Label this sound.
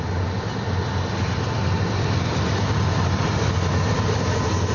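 freight train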